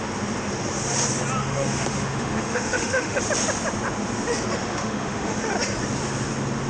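Snowboards sliding and scraping over packed artificial snow, with a steady hiss that swells and fades, over a steady low hum and faint voices.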